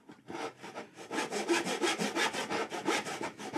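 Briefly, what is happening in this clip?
Hand saw cutting across a wooden board, sawing a dado wall on an angle down along a knife line.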